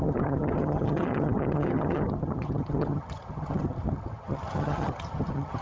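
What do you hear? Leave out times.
Wind rumbling on an outdoor microphone, with scattered knocks and scuffs from handling and walking.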